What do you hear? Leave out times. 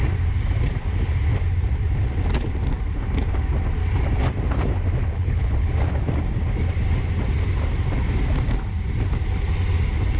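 Steady wind rush buffeting a bike-mounted action camera's microphone at about 22 mph, heavy in the low end.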